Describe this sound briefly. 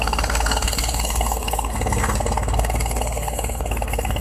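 Tractor engine running steadily under load, growing gradually fainter as it moves away.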